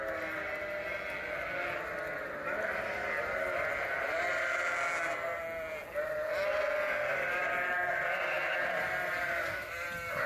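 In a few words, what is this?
lambs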